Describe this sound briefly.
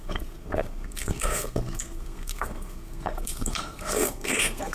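A person eating noodles in broth with chopsticks.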